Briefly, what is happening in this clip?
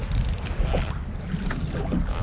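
Wind buffeting the microphone over water lapping against a kayak hull, with scattered faint knocks.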